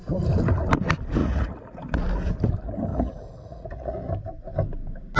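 Underwater sound of a diver's breathing regulator: irregular bubbling rumbles that swell and fade, with a few sharp clicks and knocks.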